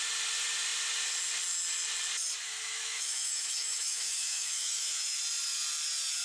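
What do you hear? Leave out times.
Angle grinder cutting into a steel bracket held in a bench vise: a loud, steady motor whine with harsh grinding, its pitch dipping slightly now and then as the disc bites into the metal.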